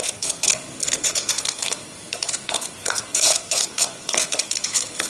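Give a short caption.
Thin metal blade scraping and stirring Solar Flux welding paste in a small plastic cup.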